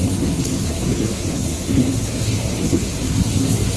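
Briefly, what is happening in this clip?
Facial tissue production line machinery running: a steady low drone with a constant hum and a hiss above it.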